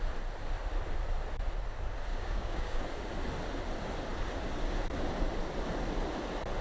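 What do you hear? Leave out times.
Sea waves washing, with wind buffeting the microphone in a heavy low rumble that grows stronger late on.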